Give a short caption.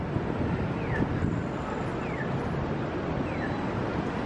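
Busy city-street traffic noise with wind on the microphone.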